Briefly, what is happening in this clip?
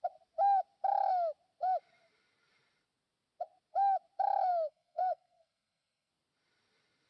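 Spotted dove cooing.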